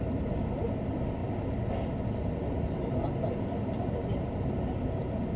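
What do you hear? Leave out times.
Steady running noise of a diesel express train heard from inside the passenger car, a low, even rumble of wheels on rail and the underfloor engine.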